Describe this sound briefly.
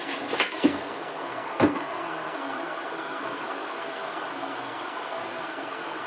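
A steady hum runs throughout, with scattered light knocks and taps as rice-dough balls are set onto a banana leaf inside an aluminium steamer pot.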